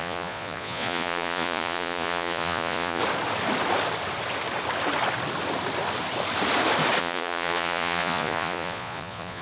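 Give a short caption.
Ocean surf breaking on a beach: waves wash in and draw back.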